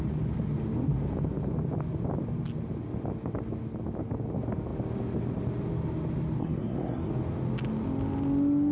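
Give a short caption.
Porsche 991.1 Carrera's 3.4-litre flat-six heard from inside the cabin at track speed, over steady tyre and road noise.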